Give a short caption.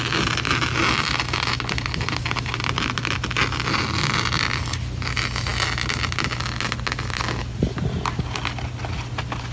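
Long fingernails scratching and tapping on a perforated Michael Kors bag, making dense runs of small sharp clicks.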